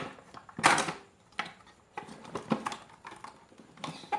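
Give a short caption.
Clicks, knocks and scraping as a plastic-bodied electric iron is handled and taken apart with a screwdriver on a wooden bench.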